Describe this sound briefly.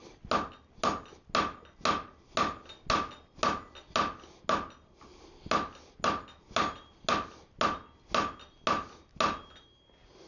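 Hand hammer striking a hot steel bar on the horn of an anvil, drawing it out.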